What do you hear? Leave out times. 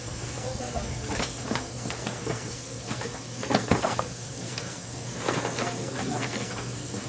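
Paper rustling and crinkling in short irregular crackles as a stack of panela (raw cane-sugar) blocks is wrapped in a brown paper sack, over a steady low hum.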